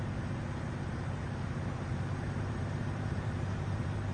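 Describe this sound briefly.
Cirrus SR22's six-cylinder piston engine and propeller droning steadily, heard inside the cabin in flight.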